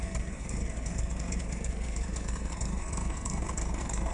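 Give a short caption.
1954 Willys pickup's engine idling steadily with the hood open.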